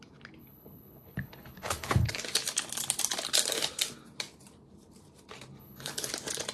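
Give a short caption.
Plastic wrapping on a small alcohol ink bottle crinkling as it is handled, in two long stretches of dense crackling after a few light clicks.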